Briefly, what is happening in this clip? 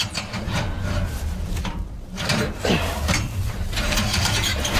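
Hand-cranked Walters Fencing wire winder turned hard, its reel and gearing clattering as rusty barbed wire is dragged in and wound onto the spool. It goes in uneven stretches with short breaks where the crank is reset. The pull is heavy going against the drag of the long run of wire through grass.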